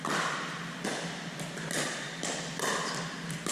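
Pickleball paddles hitting a hard plastic ball and the ball bouncing on a gym floor: a run of sharp pops every half second to second, each with a short echo from the hall.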